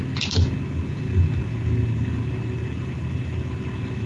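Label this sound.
clicks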